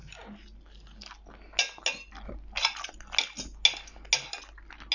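Close-miked chewing of a mouthful of lasagna, with a metal fork and knife clicking and scraping on a ceramic plate. A string of sharp clicks comes from about two seconds in.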